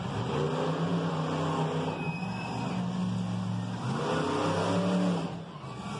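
Monster truck engine running and revving, its pitch rising and falling in two long swells, with a louder, rougher burst near the end.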